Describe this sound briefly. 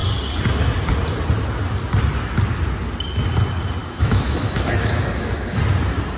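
Basketball being dribbled and bounced on a hardwood gym floor, with sharp repeated strikes and brief high-pitched sneaker squeaks as players cut and stop.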